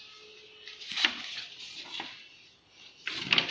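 Paper rustling in a few short bursts as a folded instruction leaflet is handled and its pages turned, the loudest about three seconds in.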